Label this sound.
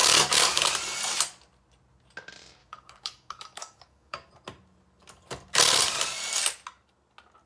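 impact wrench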